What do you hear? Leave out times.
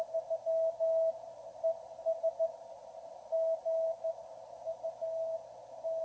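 Morse code (CW) signal received on a QRP Labs QCX transceiver: a single mid-pitched tone keyed on and off in dots and dashes over a narrow band of receiver noise.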